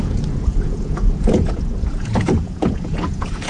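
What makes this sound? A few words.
boat hull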